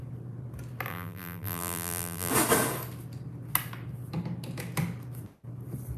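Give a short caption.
A steady low hum of room noise.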